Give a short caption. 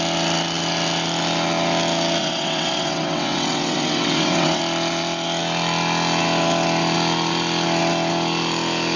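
Stihl KM 130 R KombiMotor engine driving an HL-KM articulating hedge trimmer attachment while cutting into blackberry brambles.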